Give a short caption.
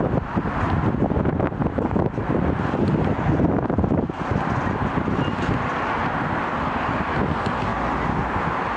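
A freight train of hopper wagons rolling slowly along the yard tracks, a steady rumble of wheels on rail with wind buffeting the microphone.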